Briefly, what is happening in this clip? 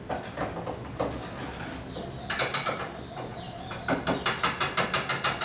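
Wire whisk clinking against a metal pot as cooked egg yolk and sugar cream is whisked by hand.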